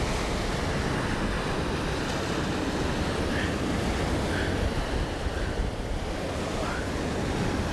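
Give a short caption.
Steady wind rushing over the microphone, mixed with waves washing against the shore.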